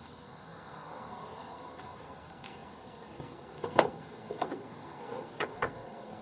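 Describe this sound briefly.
Latch and hinge of an old steel truck cab door.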